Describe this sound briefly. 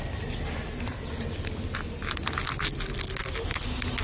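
A cat crunching dry kibble from a ceramic plate: rapid crisp crunches in three spells with short pauses between.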